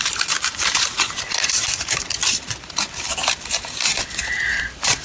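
Folded origami paper units crackling and rustling as they are handled and slotted into one another, in a run of irregular sharp crinkles.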